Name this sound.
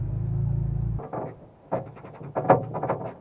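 handling noise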